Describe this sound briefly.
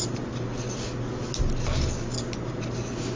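Knitting needles clicking and tapping against each other as stitches are worked, faint, with a few sharper clicks scattered through.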